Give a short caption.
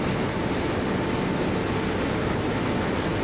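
Steady rush of churning water and wind heard from the deck of a moving harbour ferry, its wake washing behind the boat.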